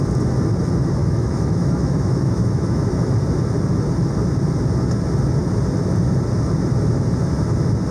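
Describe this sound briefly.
Steady cabin roar inside an Embraer E190 on approach: its two GE CF34-10E turbofan engines and the airflow over the fuselage, heard from a window seat, loud and even.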